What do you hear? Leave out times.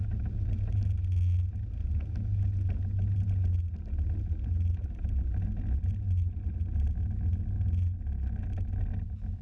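Snowmobile engine running under way across snow, a loud steady drone.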